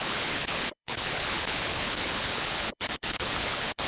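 Analogue TV static: a loud, even hiss of white noise, broken by a few brief dead-silent drop-outs about a second in and again around three seconds in.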